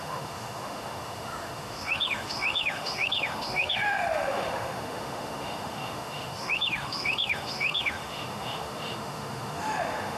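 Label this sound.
bird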